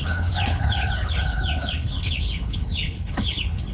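Chickens peeping: many short, high, falling peeps in quick succession, with a faint drawn-out call in the first two seconds. A few light clinks of utensils on bowls sound over a steady low hum.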